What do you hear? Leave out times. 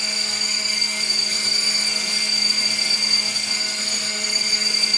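Radio-controlled Hirobo model helicopter's motor and rotors heard up close from its onboard camera: a loud, steady whine held at one constant pitch, with no change in speed.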